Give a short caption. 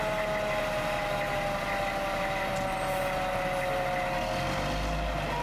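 Fire truck siren winding down, its pitch falling slowly and steadily.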